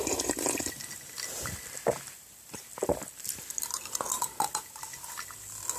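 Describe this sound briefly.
Close-up drinking from a cola bottle.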